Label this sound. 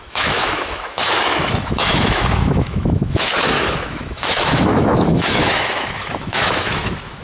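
shotgun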